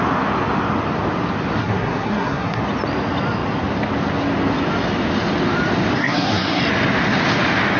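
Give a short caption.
Kenworth semi truck hauling a livestock trailer drives by, its diesel engine and tyre noise swelling as it passes close.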